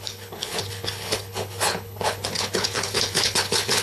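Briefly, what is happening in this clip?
A bent sheet-metal cover and a metal bar being handled by hand on a wooden table, giving scattered clicks and taps.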